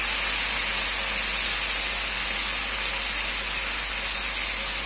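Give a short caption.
Chopped garlic and ham frying in oil in a nonstick pan.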